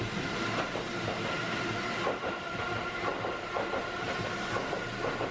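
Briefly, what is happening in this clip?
Keihan 3000 series electric train running through a station at speed without stopping: a loud rumble of wheels on rail with a run of clacks over the rail joints and a steady high whine.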